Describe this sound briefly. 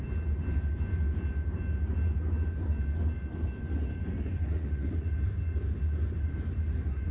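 CN freight train rolling past: a steady, heavy rumble of wheels on rail.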